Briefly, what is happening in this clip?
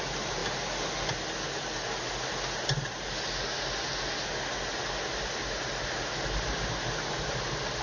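Shop press working as it slowly compresses a Toyota 2KD hydraulic timing-belt tensioner: a steady hiss with a low hum underneath, and a few light metallic clicks. Rain noise runs beneath it.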